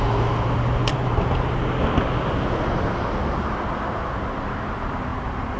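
Low engine hum of a motor vehicle, slowly fading away, over steady background noise. One sharp click about a second in.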